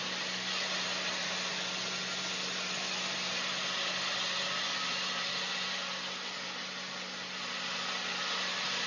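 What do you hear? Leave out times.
Large diamond circular saw blade of a stone block cutter cutting into a stone block under a water spray: a steady motor hum under a broad hiss of spraying water and grinding stone.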